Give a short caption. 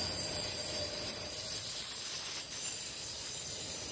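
Freight train of autorack cars rolling past, with a steady rolling noise from the wheels on the rails.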